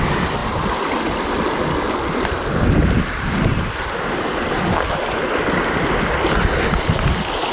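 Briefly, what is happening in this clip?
Shallow creek rushing steadily over rocks in small rapids, with wind buffeting the microphone in low gusts and a few sharp clicks.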